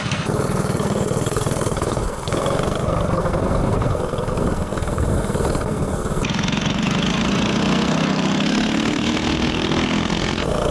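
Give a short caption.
DuroMax 208cc single-cylinder four-stroke minibike engine, fitted with a Mikuni VM22 carburetor and timing advanced about 8 degrees, idling steadily.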